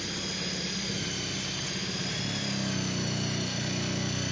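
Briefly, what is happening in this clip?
A few faint clicks.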